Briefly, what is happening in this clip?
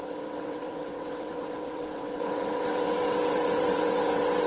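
A DC motor belt-driving a washing-machine universal motor running steadily, a hum with a whine of several fixed pitches.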